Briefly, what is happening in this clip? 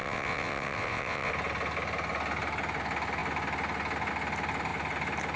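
Sonalika Sikander tractor's diesel engine running steadily, with a heavy low hum.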